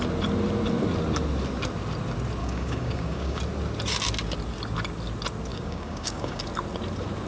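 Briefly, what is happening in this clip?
Close-up biting and chewing of a breaded fried chicken wing, with irregular crunching clicks from the crispy coating over a low steady rumble.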